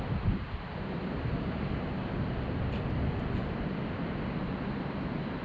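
Wind rushing and buffeting on the camera microphone, a steady low rumbling noise that rises and falls slightly.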